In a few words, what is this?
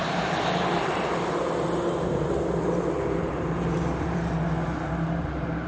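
truck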